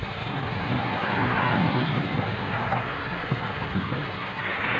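Road traffic passing close by: a rush of tyre and engine noise that swells and fades, loudest about one and a half seconds in and building again near the end.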